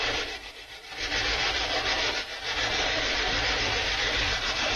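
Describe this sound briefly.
Wooden axe handle being hand-sanded just below the head, a strip of sandpaper pulled back and forth around it shoe-shine fashion in quick strokes.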